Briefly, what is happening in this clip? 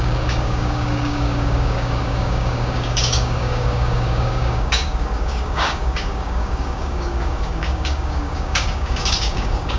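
Click-type torque wrench clicking off as the oil pan bolts of a 3.7L Jeep engine reach 11 ft-lb.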